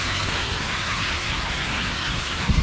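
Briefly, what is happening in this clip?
Water running steadily down a kids' water slide, a continuous trickling hiss.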